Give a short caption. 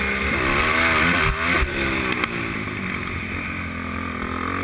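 Sport quad ATV engine being raced hard, revving up and dropping back again and again as the rider works the throttle and gears.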